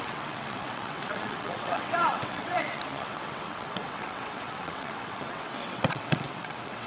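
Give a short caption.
Players' distant shouts on a mini-football pitch.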